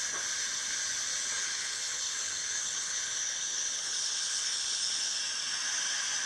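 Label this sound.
plasma cutter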